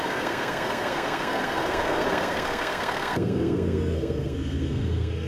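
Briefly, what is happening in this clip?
4WD engine working hard and changing revs as the vehicle climbs a soft sand track.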